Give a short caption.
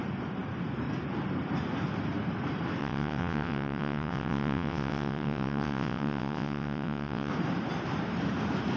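Diesel-electric freight locomotive running past at close range.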